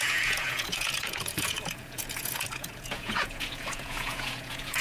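Rod and spinning reel being worked against a hooked fish: scattered clicks and knocks of handling and the reel, with a short hissing buzz at the start and again near the end.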